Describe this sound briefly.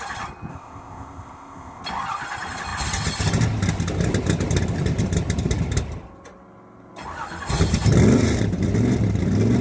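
Cold start of an old race stock car's V8.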